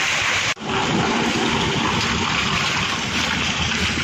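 Steady rain falling on a wet road and grass, an even hiss, broken by a brief dropout just under a second in.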